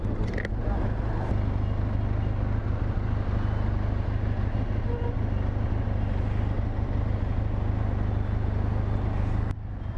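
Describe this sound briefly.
Benelli TRK 502X's parallel-twin engine idling as a steady low rumble, with road traffic passing.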